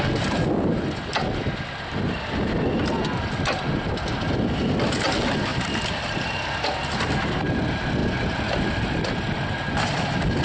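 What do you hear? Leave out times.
The air-cooled three-cylinder Deutz diesel of an Atlas 1300 excavator is running under load, with repeated metal crunching and clanking as it tears and folds a scrap car body.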